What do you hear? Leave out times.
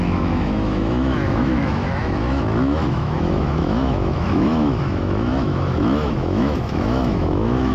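Motocross dirt bike engine revving up and down again and again as the rider works the throttle and gears, heard close up from on board the bike.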